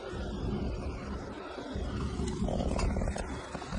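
Low rumble inside a moving car's cabin, with a few short clicks about two and a half to three and a half seconds in.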